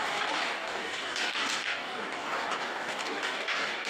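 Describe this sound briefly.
Ice hockey play.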